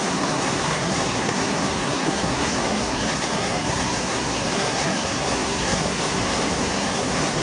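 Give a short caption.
River water rushing and splashing over rocks in a shallow rapid: a steady, unbroken rush.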